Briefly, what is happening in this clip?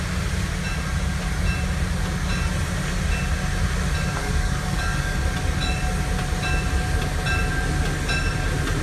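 Train running.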